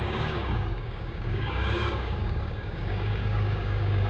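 Land Rover Discovery engine running low and steady as the vehicle creeps through deep mud ruts, with two brief hissing swells about half a second and two seconds in.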